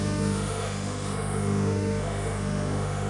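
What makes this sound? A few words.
bench grinder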